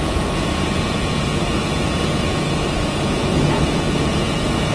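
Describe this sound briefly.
Renfe Class 449 Media Distancia electric multiple unit standing at a platform, its onboard equipment humming steadily.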